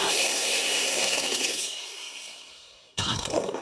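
Cordless DeWalt angle grinder spinning up and cutting plastic tile tape for about two seconds, then winding down. Near the end, a shovel scrapes and digs into loose stones and soil.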